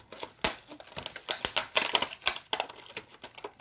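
Plastic packaging crinkling and clicking in quick, irregular bursts as hands work it open.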